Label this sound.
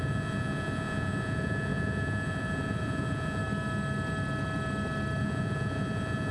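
engine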